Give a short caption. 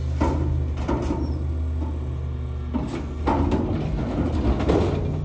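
Autocar WX front-loader garbage truck's engine running steadily while its forks dump a steel commercial container of bulky waste into the hopper. A series of loud metallic bangs and clanks rings out as the bin and the junk in it hit the hopper.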